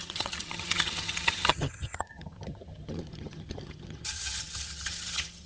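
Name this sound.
rustling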